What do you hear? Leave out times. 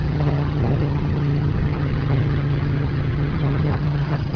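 Motorcycle engine running steadily under way, heard from on the bike, with road noise.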